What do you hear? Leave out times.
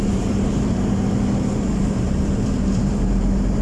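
Scania OmniCity city bus on the move, heard from on board: a steady engine and drivetrain hum over road noise.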